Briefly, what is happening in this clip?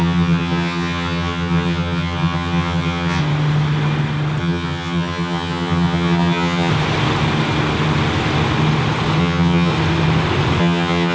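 Car ferry's engines and thrusters running as it manoeuvres onto the berth: a steady loud drone whose pitch and strength shift a few times as power changes, over the rush of churned water.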